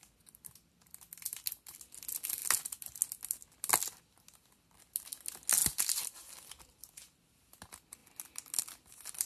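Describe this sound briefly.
Plastic shrink-wrap being torn and peeled off a Blu-ray case.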